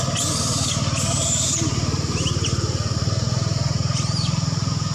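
An engine running steadily, a low pulsing rumble, with a steady insect drone and a few brief high chirps over it.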